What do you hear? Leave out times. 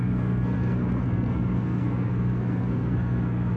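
Steady cabin noise of a car cruising on a highway, heard from inside: engine and tyre drone with a constant low hum, unchanging in level.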